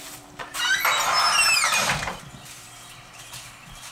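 Wooden shop door squealing on its hinges as it is pushed open: one high, downward-sliding squeak lasting about a second, starting about a second in.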